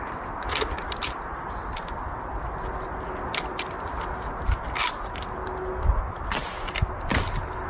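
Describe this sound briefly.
Crows cawing repeatedly in woodland over a steady low rumble.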